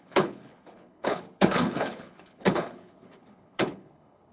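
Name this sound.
microwave dismantling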